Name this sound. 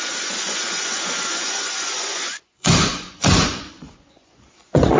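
hammer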